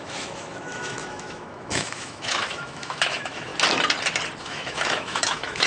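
Bubble wrap crinkling and rustling as it is spread out and smoothed by hand, quieter at first, then irregular crackles from about two seconds in.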